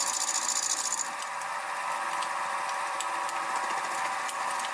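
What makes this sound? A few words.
milling machine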